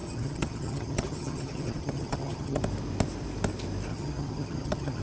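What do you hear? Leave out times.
Stylus writing on a tablet: faint, irregular taps and scratches as words are written out, over a low steady hum.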